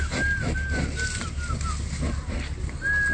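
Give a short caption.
A bird singing.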